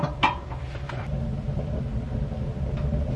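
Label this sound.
cookware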